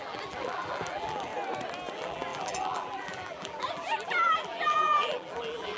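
Spectators' voices overlapping in chatter and calls, with two loud, high shouts a little after three and a half and four and a half seconds in.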